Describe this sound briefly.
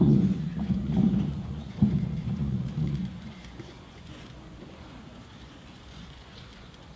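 Microphone handling noise through the PA: low rumbling thumps and rubbing.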